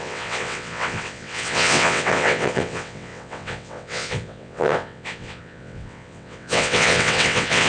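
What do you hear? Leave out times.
Plastic shipping bags and packaging rustling and crinkling.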